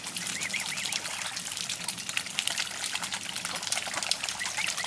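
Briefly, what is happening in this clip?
Mute swans and their cygnets dabbling at grain in and around a floating food ring: a steady, busy wet clicking and slurping of many bills working the water surface, with a few louder single clicks.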